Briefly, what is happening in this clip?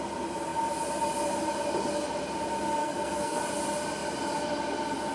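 Odakyu Line electric commuter train passing close by over the level crossing, with a steady rumble of wheels on rail.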